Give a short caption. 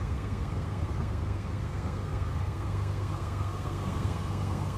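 Small aircraft's engine droning steadily, heard inside the cockpit.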